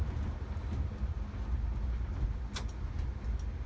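Steady low rumble of engine and road noise inside the cabin of a large vehicle, probably a bus, moving at freeway speed, with one short click about three seconds in.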